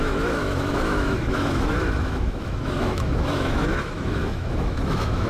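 2022 Yamaha Ténéré 700's parallel-twin engine revving up and down as the bike is ridden hard on a dirt track, its pitch rising and falling every second or so.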